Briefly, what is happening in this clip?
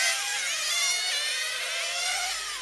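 Several 1/10-scale nitro RC touring cars racing, their small two-stroke glow engines making a high, buzzing whine. The pitch rises and falls over and over as the cars accelerate and back off, with several engines overlapping.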